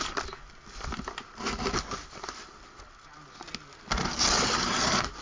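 Cardboard shipping box being opened by hand: scattered scrapes and clicks as the packing tape is cut and worked loose, then a loud tearing rip of about a second, about four seconds in, as the tape and flaps are torn open.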